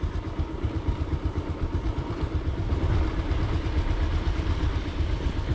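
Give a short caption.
A motor vehicle's engine running on the move, a low, evenly pulsing rumble under road and wind noise.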